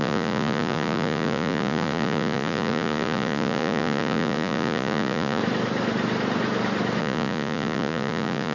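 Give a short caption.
Heavy diesel construction machinery running steadily at idle, a constant low hum with several steady tones that does not change.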